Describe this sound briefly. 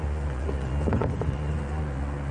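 Steady low hum of a river cruise ship's machinery heard from the open bow deck.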